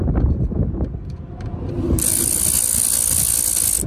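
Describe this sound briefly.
Power ratchet with a T15 Torx bit backing out sun visor screws. It runs in separate bursts of high-pitched whirring.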